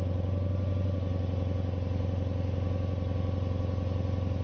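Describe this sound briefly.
2013 Dodge Challenger SRT8's 6.4-litre 392 HEMI V8 idling steadily, heard from behind the car at its exhaust tips.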